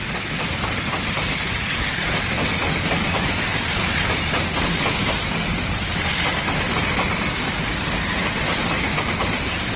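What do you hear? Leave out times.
A lashup of five KiwiRail DX-class diesel-electric locomotives running loud and steady under load as they haul a heavy train past. In the later part the wagons roll by with wheels clacking over the rail joints.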